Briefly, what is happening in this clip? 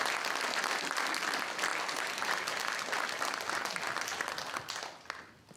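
Audience applauding.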